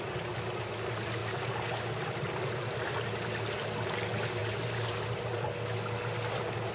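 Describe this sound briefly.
Wind on the microphone and water rushing past a moving boat, with a boat engine's low hum running steadily underneath.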